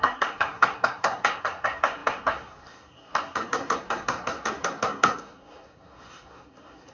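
Rapid, even knocking, about seven knocks a second, in two runs: the first stops about two and a half seconds in, the second starts shortly after and stops about five and a half seconds in.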